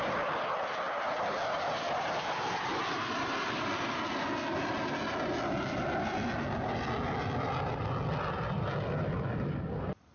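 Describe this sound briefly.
Dassault Rafale fighter's twin Snecma M88 turbofan engines running with a loud, steady high whine.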